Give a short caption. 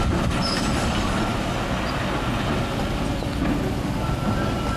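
Light truck driving slowly over a rough, rocky dirt track: a steady low rumble with scattered knocks and rattles.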